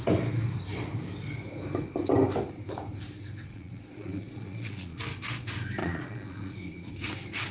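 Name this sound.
rolling pin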